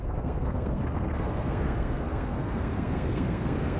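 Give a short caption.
Wind buffeting the microphone of a camera mounted on a moving car, a steady low rushing rumble with road noise under it.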